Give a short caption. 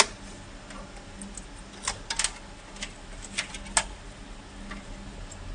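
Irregular small clicks and taps of plastic plug-in terminal blocks and cables being handled and fitted on an alarm panel's power supply, over a steady low hum.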